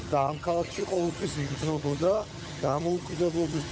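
A man talking continuously, with a steady low rumble of street traffic behind him.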